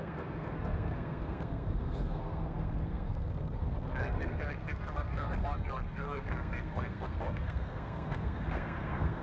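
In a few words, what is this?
jet airliner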